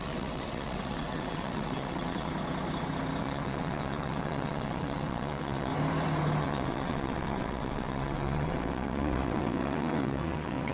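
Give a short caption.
Semi-truck's diesel engine heard from inside the cab as the truck moves off.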